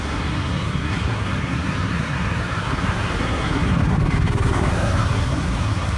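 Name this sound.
vehicle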